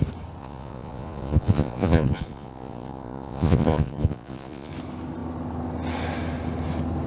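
Short sharp bursts of movement sound from a person performing Xing Yi splitting and elbow strikes, three times, over a steady low hum of vehicle traffic; a vehicle sound builds in the last couple of seconds.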